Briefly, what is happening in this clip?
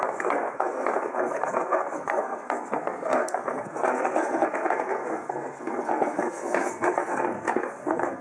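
Small hard wheels of a flatbed hand cart rattling and clattering continuously as it is pushed over an uneven flagstone floor.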